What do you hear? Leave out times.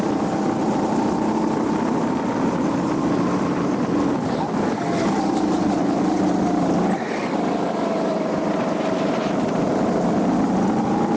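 200cc four-stroke kart engine running hard through a lap, its pitch rising and falling again and again as the throttle opens and closes through the corners.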